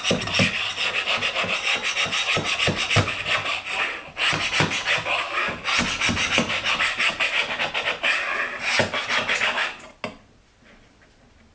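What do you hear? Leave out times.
Hand scraping with a flat blade, rubbing leftover hot glue off the planer sled's white board in rapid back-and-forth strokes.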